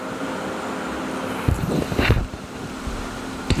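Steady machine hum, like a fan or air-conditioning unit, holding a low steady tone. About two seconds in come a few low thumps and rustles: a handheld microphone being handled and picked up.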